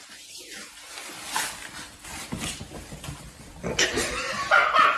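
Thin plastic bag rustling faintly over a Savannah cat's head as it walks. About four seconds in comes louder, busier noise with short pitched calls.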